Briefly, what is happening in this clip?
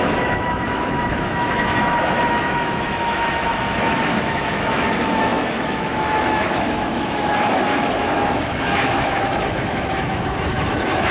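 Boeing 777-300ER's GE90 turbofan engines running hard as the jet climbs out after takeoff: loud, steady jet noise. A high whine inside it slowly falls in pitch as the aircraft passes.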